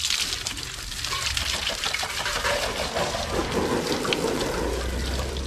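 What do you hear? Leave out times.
Water running and splashing steadily as a motorcycle is washed, with many small spatters over a low hum.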